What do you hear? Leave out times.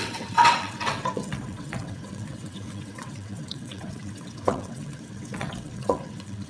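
Wooden spatula stirring shrimp and meat in a nonstick pot.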